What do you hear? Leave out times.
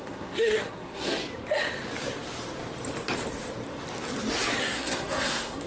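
Scattered rustles, soft knocks and clicks of suitcases and clothes being handled while packing, in a small room.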